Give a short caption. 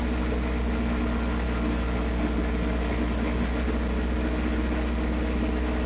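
Side-by-side ATV engine running steadily as the machine cruises along a paved road, with a strong low drone and an even engine note heard from the driver's seat.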